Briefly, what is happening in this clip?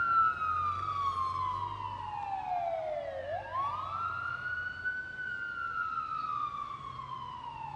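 Fire engine siren on a 2005 Seagrave Marauder II sounding a wail. Each cycle sweeps up quickly.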